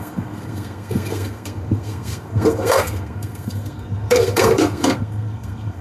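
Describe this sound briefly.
Aluminium pots and lids clanking as they are handled and set down.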